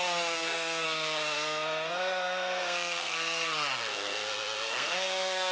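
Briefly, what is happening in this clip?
Husqvarna two-stroke chainsaw cutting into a large sycamore trunk at full throttle, its engine pitch repeatedly sagging under load and recovering.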